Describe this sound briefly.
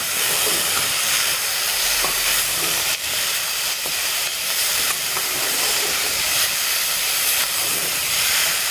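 Sliced shallots, garlic and ginger sizzling in hot coconut oil in a metal pressure cooker, with a steady hiss. They are being stirred with a slotted metal spoon that scrapes and taps against the pan now and then.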